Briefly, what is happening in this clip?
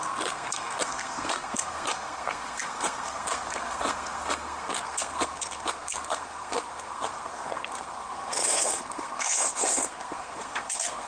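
Close-up eating sounds: biting into a whole raw radish and chewing crisp fresh vegetables.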